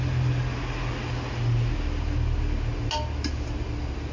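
A metal spoon clinks twice against a soup bowl about three seconds in, the first clink ringing briefly, over a steady low hum.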